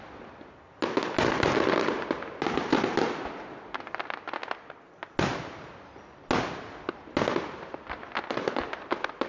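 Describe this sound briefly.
Aerial firework shells bursting overhead one after another, each a sharp bang with a decaying rumble, some alone and some run together in quick volleys of reports.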